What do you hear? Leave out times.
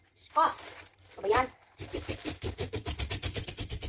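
A knife scraping scales off a rainbow trout's skin in a wet sink, in quick repeated strokes.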